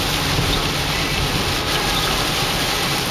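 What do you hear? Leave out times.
Rain falling on a moving car's windshield and roof, heard from inside the cabin, over the steady hiss of tyres on the wet road.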